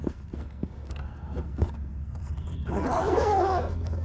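Zipper of a soft rifle case being pulled open, with clicks and rustling as the case is handled. About three seconds in, a louder warbling call sounds twice over the handling noise.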